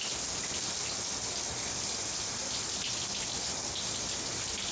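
Shower running: a steady hiss of falling spray, with a few faint splashes.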